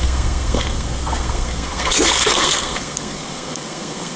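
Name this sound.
fish splashing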